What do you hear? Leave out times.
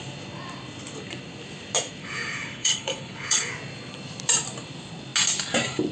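Slotted stainless steel spatula knocking and scraping against a steel kadai as cooked okra is tipped and scraped into a smaller steel pot.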